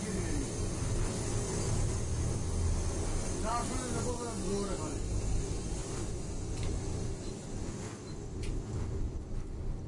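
Steady low rumble of a Yutong coach's engine and road noise, heard from inside the driver's cab while under way.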